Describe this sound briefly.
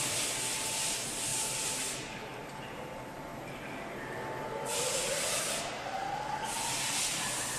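Loud steady hiss of blowing air over a faint steady whine.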